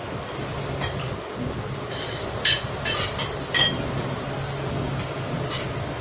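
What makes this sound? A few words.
tools clinking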